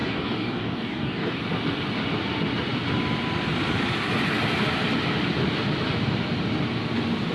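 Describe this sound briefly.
Electric multiple-unit commuter train rolling past along the platform, its wheels and running gear making a steady rumble and clatter as car after car goes by.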